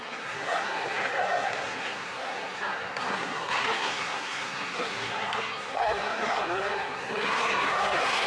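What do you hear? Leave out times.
Ice hockey game in an arena: sticks and puck knocking, with thuds and slams against the boards, under spectators' shouting throughout.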